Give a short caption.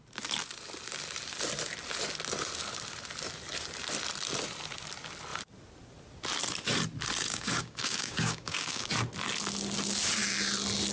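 Hands squeezing and poking crunchy bead slime and foam-bead slime (floam): a dense run of crackling, popping clicks, broken by short quieter gaps between clips.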